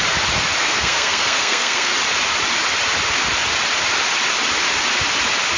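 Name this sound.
rain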